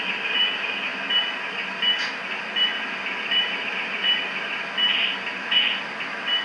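HO-scale BNSF diesel model locomotive running, with a steady running noise and a bell-like tone ringing evenly about every three-quarters of a second. Two brief louder bursts come about four and a half and five and a half seconds in.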